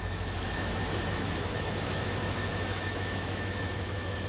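Electric commuter train running along the platform: a loud low rumble with a steady high-pitched squeal over it.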